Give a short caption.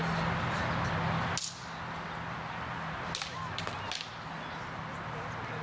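Practice longswords striking together in sparring: a handful of sharp, ringing clacks.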